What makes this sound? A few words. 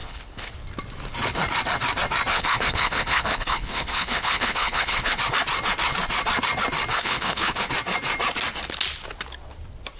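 hand saw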